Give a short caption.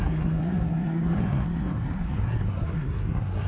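Ducati Panigale 899's L-twin engine running at a steady riding speed.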